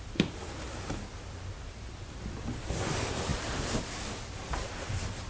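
Tarot cards being handled on a wooden tabletop. A sharp tap as a card is set down or straightened about half a second in is followed by a lighter one, then a couple of seconds of paper-like rustling and sliding, with a few light taps near the end.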